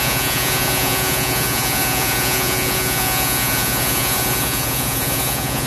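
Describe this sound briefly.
Homemade band sawmill ripping a teak beam: the blade cuts steadily through the wood over the steady hum of the machine's motor.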